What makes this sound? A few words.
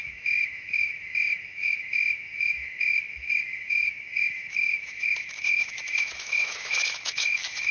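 cricket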